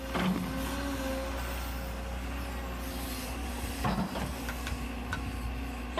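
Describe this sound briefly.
Cat 314 tracked excavator digging in rocky ground: its diesel engine runs steadily under a wavering hydraulic whine, with several clunks of the bucket and rocks.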